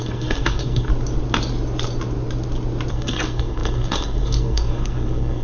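Tarot cards being shuffled and handled, giving a string of irregular light clicks and small clinks over a low steady hum.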